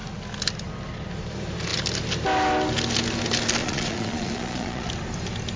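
Train running with a steady low rumble, and a short horn toot about two seconds in. Crinkling of a plastic snack packet comes and goes over it.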